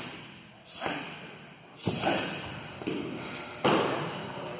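Gloved strikes landing on Muay Thai pads: four sharp smacks, one to two seconds apart, each trailing off over about a second.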